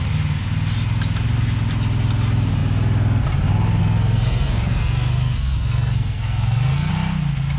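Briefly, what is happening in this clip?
Can-Am Maverick X3 X RC Turbo RR side-by-side driving away up a snowy trail, its turbocharged three-cylinder engine running steadily under load.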